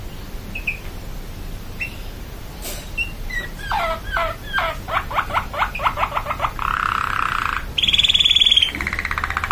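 Domestic canary singing: a few soft chirps, then a run of quick down-slurred notes that speeds up, a buzzy trill, a short loud high trill about eight seconds in, and a rolling trill.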